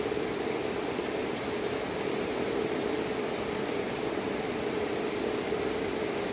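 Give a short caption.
Heavy downpour.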